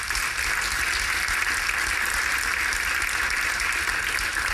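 Audience applauding, a dense patter of many hands clapping that starts suddenly and holds steady.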